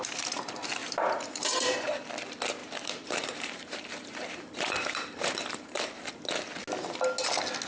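Glass mixing bowl being shaken and rocked on a stone counter to toss hot chicken wings in an oily green sauce: irregular clinks and knocks of glass and of the wings hitting the bowl's sides.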